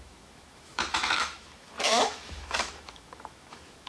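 Small hard plastic clicks and clacks from stamping tools: an ink pad being handled and a stamp positioner's clear hinged lid closed down to stamp an image. A quick cluster of clicks comes about a second in, a louder clack about two seconds in, then a few lighter taps.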